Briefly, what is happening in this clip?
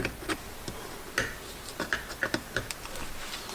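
Needle-nose pliers clicking and tapping against steel drum-brake shoes and return-spring hardware while a spring is being hooked in: about eight sharp, irregular clicks.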